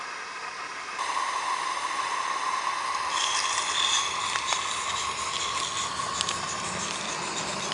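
Gas-fired Roundhouse Linda-class 16 mm scale live-steam locomotive running with its coaches: a steady hiss with a held tone, and a few light clicks from the wheels on the track. It gets louder about half a second in.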